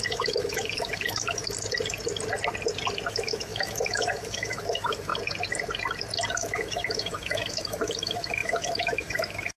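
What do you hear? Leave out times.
Aquarium water bubbling and trickling.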